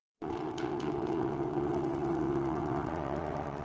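A steady mechanical hum with one strong held tone, which fades out near the end. It cuts in from dead silence just after the start.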